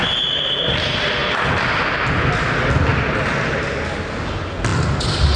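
Reverberant sports-hall ambience around an indoor volleyball court between points: indistinct voices and scuffs on the wooden floor. A thin, steady high tone sounds for about a second near the start, and a shorter one near the end.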